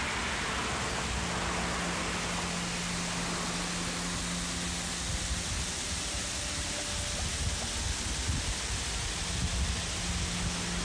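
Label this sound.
waterfall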